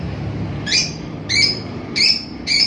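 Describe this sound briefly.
Caged lutino peach-faced lovebirds calling.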